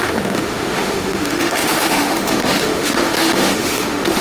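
Brown paper wrapping of a package being cut open with a knife and handled: crinkling paper with irregular sharp crackles, busier from about one and a half seconds in.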